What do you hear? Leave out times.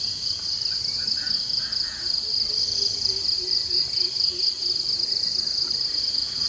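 A dense insect chorus gives a steady, high-pitched trill with a fast, even pulse.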